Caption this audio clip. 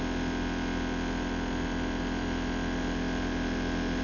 Sound effects > Objects / House appliances
ELECBuzz refrigerator buzz constant turns off vibrating noise ECG FCS2
The refrigerator cooling makes a peculiar vibrating noise
buzz, constant, off, refrigerator, turns, vibrating